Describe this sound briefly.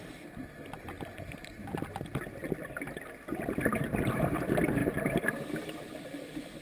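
Scuba breathing through a regulator underwater.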